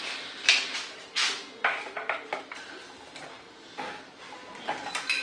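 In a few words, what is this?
spoon and bowl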